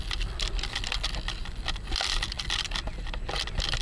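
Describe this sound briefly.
Irregular crackling and rustling of grass brushing against and being handled close to a camera's microphone, over a steady low wind rumble.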